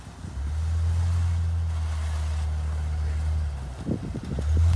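2008 Jeep Wrangler Unlimited JKU's 3.8-litre V6 with Gibson headers and full exhaust, running at low, steady revs as the Jeep crawls through snow: a deep exhaust drone. It dips briefly at the start, falls away for about a second near the end, then comes back louder.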